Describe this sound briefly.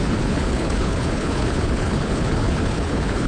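Steady, loud wind rush over the microphone of a rider on an electric scooter travelling at about 100 to 113 km/h. There is no engine note, only the rushing noise of wind at speed.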